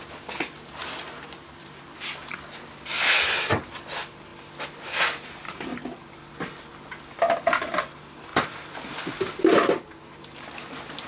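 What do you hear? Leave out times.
Stainless steel dog bowls clinking and clattering in their metal stand: irregular metallic clicks with a few louder clatters, one leaving a brief ring.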